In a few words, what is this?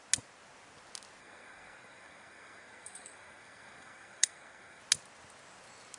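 tinder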